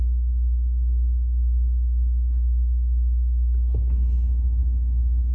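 A steady low rumble or hum, with a single click about three and a half seconds in.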